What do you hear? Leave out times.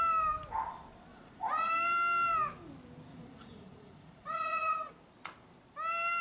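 Two domestic cats yowling at each other in a standoff.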